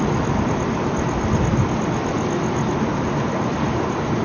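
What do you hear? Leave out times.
Steady outdoor city background of distant traffic rumble at night, with a constant high-pitched whine over it and a few brief louder swells.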